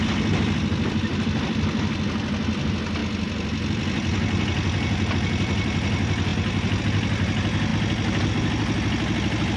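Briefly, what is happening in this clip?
Engine and road noise heard from inside a moving vehicle's cabin.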